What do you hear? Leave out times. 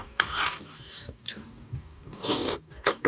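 Close-miked eating of spicy instant ramen noodles: steady chewing and wet mouth clicks.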